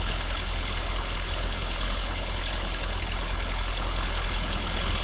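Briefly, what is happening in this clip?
Belarus MTZ-50 tractor's four-cylinder diesel engine running steadily under load while pulling a ring roller, growing slowly louder.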